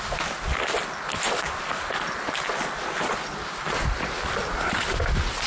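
Footsteps of a person walking on a dirt and gravel track, about two steps a second.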